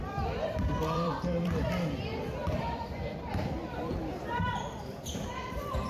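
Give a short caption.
A basketball being dribbled and bouncing on a hardwood gym floor during play, with scattered sharp knocks.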